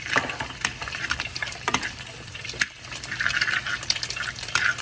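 Metal spoon scraping and clicking against a frying pan while food sizzles in hot oil.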